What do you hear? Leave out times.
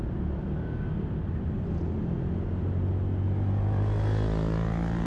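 Honda PCX 125 scooter's single-cylinder four-stroke engine running under way with road noise.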